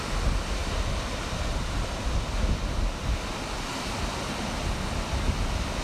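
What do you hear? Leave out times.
Ocean surf breaking and washing up the beach in a steady roar, with wind buffeting the microphone as a fluctuating low rumble.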